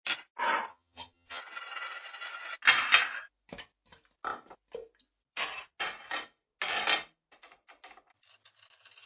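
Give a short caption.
A quick series of short, separate clicks and clinks.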